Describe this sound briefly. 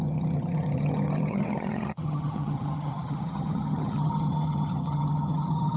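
Motorcycle engines running on the move, pitch rising and falling as the bikes are revved and shifted, under a steady rush of wind.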